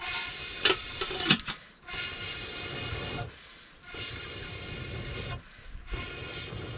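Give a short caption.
Pressure cooker whistling with hissing steam, in several spells broken by short gaps.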